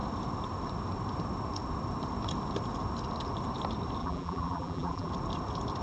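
Red fox eating from a food plate: small, irregular chewing and crunching clicks, over a steady background hiss and hum with a faint constant high whine.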